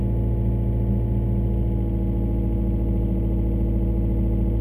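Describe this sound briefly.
Yanmar ViO57 mini excavator's diesel engine running steadily, heard from inside the cab, its note shifting a little now and then as the hydraulics take load.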